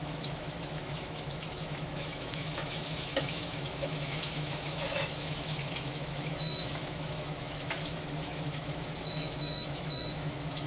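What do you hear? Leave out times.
Eggs frying in oil in a pan: a steady sizzle over the low hum of an induction cooktop, with light spatula clicks against the pan.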